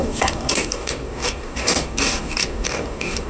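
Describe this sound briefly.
Scattered sharp clicks and snaps of small plastic Playmobil parts being handled and pressed into place, as wheels are fitted under a toy workbench. They come in a few clusters.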